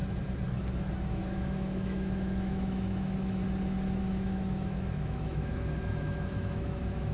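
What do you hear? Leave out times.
Case 580N backhoe's diesel engine idling steadily, heard from inside the cab.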